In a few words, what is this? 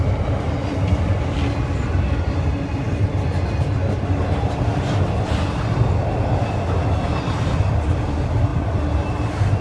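freight train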